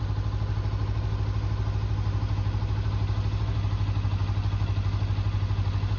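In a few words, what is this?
motorcycle engine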